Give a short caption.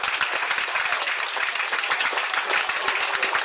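A crowd of people applauding: dense, steady hand-clapping.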